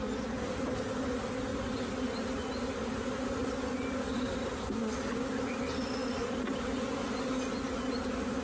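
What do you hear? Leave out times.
Honeybee swarm buzzing in a steady hum, just shaken into a Langstroth hive box.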